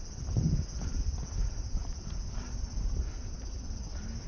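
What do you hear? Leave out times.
Footsteps on an asphalt street close to the microphone, irregular soft thuds, over a steady high-pitched drone of summer cicadas.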